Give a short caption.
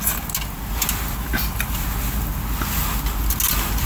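Eating noises close to the microphone: a takeaway burger being bitten and chewed, with food wrapping rustling.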